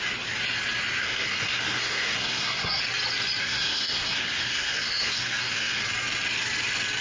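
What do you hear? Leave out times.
Battery-powered toy train running, its small motor and gears whirring steadily.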